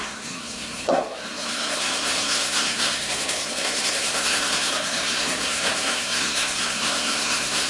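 A utensil stirring and scraping fast around the inside of a stainless steel mixing bowl, hand-mixing a shake; about a second in it strikes the bowl once with a loud clang, then the scraping goes on steadily.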